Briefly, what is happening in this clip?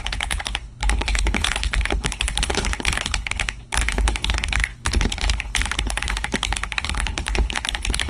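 Mechanical keyboard fitted with Akko Starfish linear switches being typed on quickly: a dense run of clacky keystrokes broken by a few short pauses.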